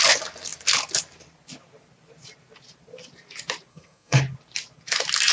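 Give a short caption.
Foil wrapper of a trading card pack crinkling and tearing as it is opened and the cards are handled, in short rustles.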